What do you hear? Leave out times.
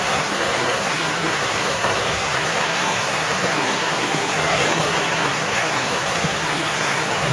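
Steady rushing of running water, even and unbroken, with a constant low hum underneath, typical of a koi farm's pond pumps and water flow.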